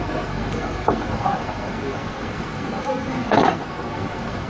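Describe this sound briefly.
Steady room hum under faint handling noise as a badminton string is woven through the cross strings of a racket on a stringing machine.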